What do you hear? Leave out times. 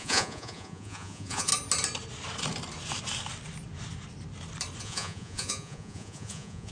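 Scattered light clicks and clinks, coming irregularly and sometimes in quick clusters, as a kitten plays with a wand teaser poked through the bars of a wire cage.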